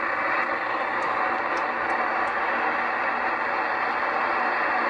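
Steady hiss of receiver static from a Kenwood 2-metre all-mode transceiver's speaker, tuned near the ISS voice downlink with no voice coming through.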